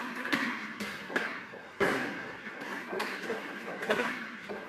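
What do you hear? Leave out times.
Rubber ball bounced on the floor of a large hall.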